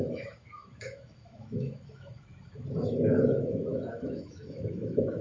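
Low, muffled voice-like murmuring with a few soft clicks in a small room. The murmur is strongest in the second half.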